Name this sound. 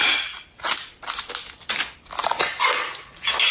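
plastic bag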